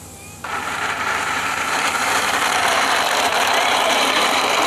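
E-Flite 1.2 m P-51D Mustang RC model touching down on asphalt about half a second in, then its landing-gear wheels rolling with a loud, rattling noise that grows louder as the plane rolls out toward the camera.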